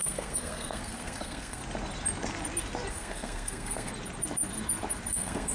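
Footsteps on paving stones, a run of light, irregular clicks, heard over low street background.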